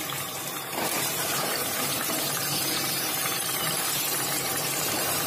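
Potato fries frying in hot oil in a pan: a faint, steady sizzle that grows a little louder about half a second in.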